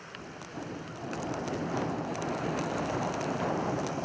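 Storm wind blowing hard against the microphone, a rough, steady rush that swells about a second in, with faint ticking from blown snow.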